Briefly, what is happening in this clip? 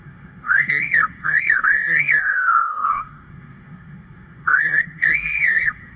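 Silbo Gomero whistled speech: a man whistles loud phrases through his fingers, sliding quickly up and down in pitch in word-like bursts.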